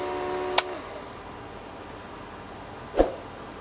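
Small 12-volt DC cooling fans and a small DC motor, wired as the load of an IGBT, running with a steady whir. They have kept running because the IGBT is shorted and will not switch off from its gate. A sharp click comes just under a second in, then the whir winds down and stops, and a soft knock follows near the end.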